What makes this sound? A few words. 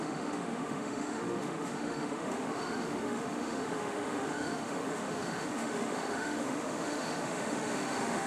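dump truck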